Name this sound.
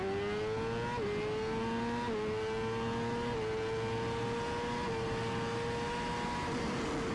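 motorcycle engine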